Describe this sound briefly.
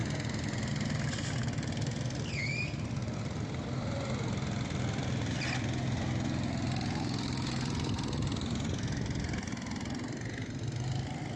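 Small go-kart engine running as the kart goes round the track.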